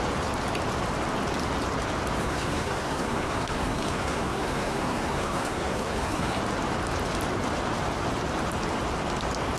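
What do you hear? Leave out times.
Steady rain, a constant even hiss dotted with scattered sharp drips and taps.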